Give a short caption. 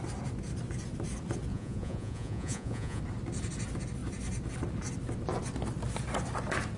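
Felt-tip markers scratching and squeaking on paper in short, irregular strokes, several people drawing at once, faint over a steady low room hum.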